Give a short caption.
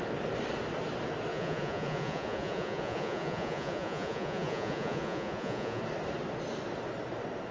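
New York City subway train running in an underground station: steady rumble and low hum.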